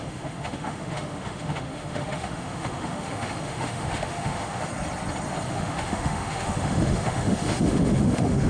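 A Bagnall 2-4-0 narrow-gauge steam tank engine and its four-wheeled carriages run slowly over the rails, rumbling with scattered wheel clicks. It grows louder near the end as the engine draws close by.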